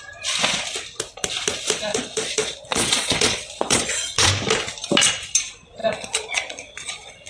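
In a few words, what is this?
hand tools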